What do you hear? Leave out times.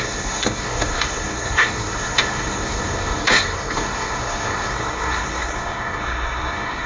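A few short clicks and knocks from a truck cab being got out of.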